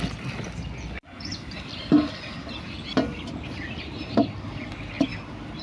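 Sharp light taps and clicks on a stainless steel plate as rolled dough puris are picked up and laid down on it by hand. There are about six irregular knocks, and the first, about one and a half seconds in, is the loudest.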